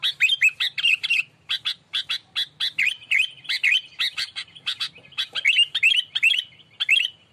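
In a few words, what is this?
bulbul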